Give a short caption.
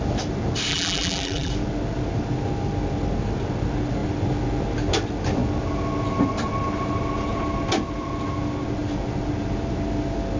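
Bombardier AGC multiple unit running, heard from inside its driver's cab: a steady low rumble with faint whining tones that come and go, and occasional clicks from the wheels over points.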